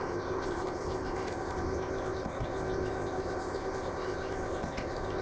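Steady low electrical hum with faint room noise, broken by a couple of faint clicks about two and a half and four and a half seconds in.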